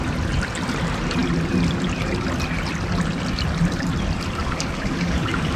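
Shallow creek trickling steadily over a sandy, stony bed, under a steady low rumble.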